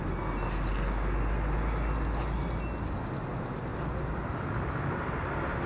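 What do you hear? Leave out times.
Roadside traffic noise.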